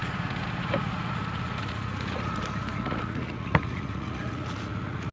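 Steady low drone of an engine running, with a few light clicks, one sharper knock just under four seconds in, and a brief cut to silence a little after five seconds.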